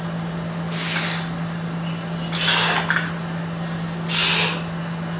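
A man breathes out hard in short hissing breaths, three of them evenly spaced, one with each rep of close-grip barbell curls. A steady low hum runs underneath.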